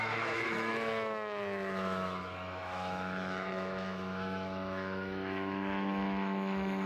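Propeller engine of a model aerobatic airplane running in flight. Its pitch falls a second or two in, then holds steady.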